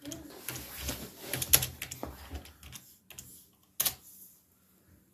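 Typing on a computer keyboard: a quick run of key clicks that thins out, then one louder click about four seconds in.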